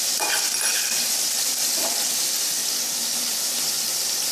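Beef burger patties frying in olive oil in a pan at medium heat, giving a steady high sizzle. A metal spoon spreading ketchup on a bun clicks sharply a few times about half a second in.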